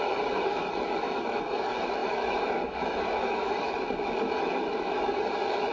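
A boat's engine running steadily, a constant drone with no change in speed.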